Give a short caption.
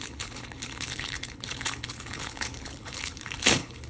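Crinkly plastic packet being handled and pulled open by hand.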